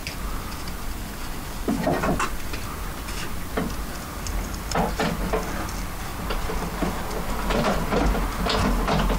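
Small pointed paper snips cutting cardstock around a curved shape: short, irregular snips, coming closer together in the second half.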